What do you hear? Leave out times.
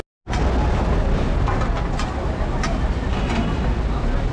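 Busy street ambience at a food stall: steady traffic noise with background voices and occasional sharp metal clinks from utensils.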